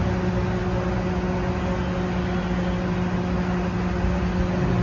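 Steady machine hum with a low, even drone and a light hiss, and one sharp click near the end.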